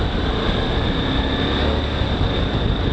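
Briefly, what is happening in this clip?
Motorcycle riding through heavy road traffic: steady wind and road noise with the bike's engine running underneath, and other vehicles' horns sounding now and then.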